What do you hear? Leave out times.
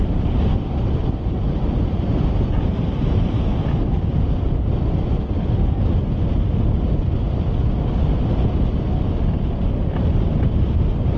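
Loud, steady rush of flight airflow buffeting the microphone of a camera mounted on a hang glider's wing, heaviest in the low end.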